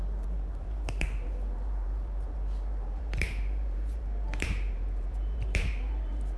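Finger knuckles cracking as a masseuse pulls the fingers one at a time: five sharp pops a second or so apart, the last one doubled. A steady low hum runs underneath.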